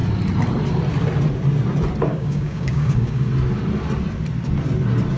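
A Shiba Inu's body sliding over hallway carpet as it is pulled along on its leash: a continuous, uneven low rubbing rumble, with a few light clicks.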